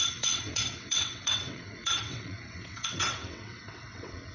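Metal spoon tapping against the rim of a cut-glass bowl to knock ginger-garlic paste off into a pan: sharp, ringing clinks, about three a second at first, then a few more spaced out.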